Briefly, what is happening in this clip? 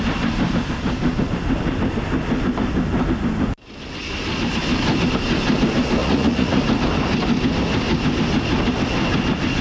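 Steam-hauled heritage train running along the line: a steady rumble of wheels on rail with some clickety-clack.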